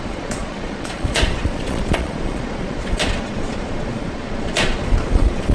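Hard plastic clicks and cable handling as a connector is pushed onto a motherboard header: three sharp clicks, about a second and a half apart, over low rustling.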